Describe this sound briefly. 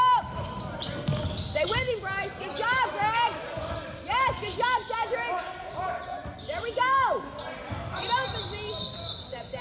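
Basketball game sounds in a large echoing gym.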